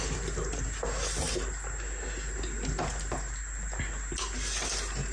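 Eating by hand: mouth sounds of chewing, with a few scattered light clicks and taps as fingers mix rice on ceramic plates.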